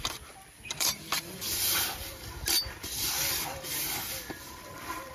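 Two sharp clanks on an aluminium bucket, about a second and a half apart. Between and after them comes the gritty rustle of a hand stirring grainy bait inside the bucket.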